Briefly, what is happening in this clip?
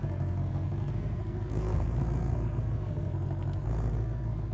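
A 2020 Shelby GT500's supercharged 5.2-litre V8 running at low revs, with small rises and falls in pitch as the car creeps up a ramp into an enclosed trailer.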